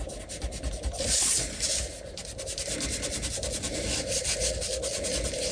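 Pen-style eraser scrubbing back and forth on card stock, rubbing out a pencil line: faint rapid rubbing strokes, with one louder stroke about one and a half seconds in.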